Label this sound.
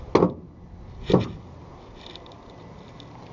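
handling knocks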